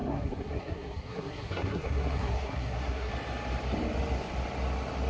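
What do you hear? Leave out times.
New Holland LS170 skid steer loader's turbo diesel engine running as the machine drives and raises its loader arms.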